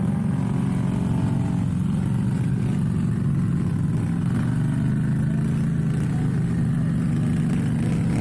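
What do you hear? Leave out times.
ATV engines running in deep mud, revving up and falling back again several times while a stuck quad is worked out of the mud.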